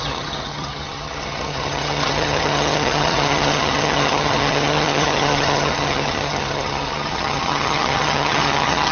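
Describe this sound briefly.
Heavy engine of a truck-mounted crane running while it hoists timber blocking.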